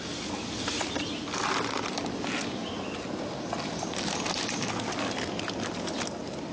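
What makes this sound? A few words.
outdoor ambience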